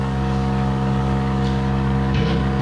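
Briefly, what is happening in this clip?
Hypertherm Powermax30 AIR plasma cutter cutting 1/8-inch steel plate.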